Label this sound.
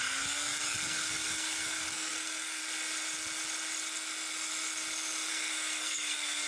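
electric drill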